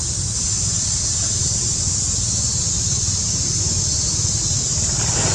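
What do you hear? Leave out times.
Steady high-pitched drone of insects.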